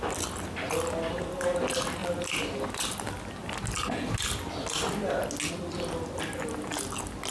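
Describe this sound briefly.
Close-up chewing and crunching of fried fish: many short, irregular crunchy clicks.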